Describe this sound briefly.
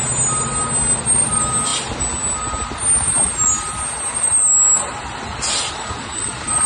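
Heavy rescue fire truck, a Spartan Gladiator/SVI, backing up.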